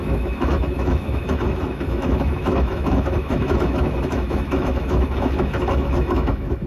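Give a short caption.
Gorenje WNEI front-loading washing machine turning its drum during the main wash of a 90 °C cotton cycle: the motor whines up in pitch as the drum starts.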